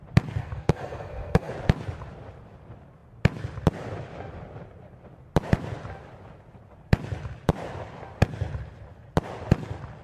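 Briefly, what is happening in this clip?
Vulcan 'Bloody Red' consumer fireworks cake firing a long string of shots. Each shot is a sharp bang as a star shell bursts.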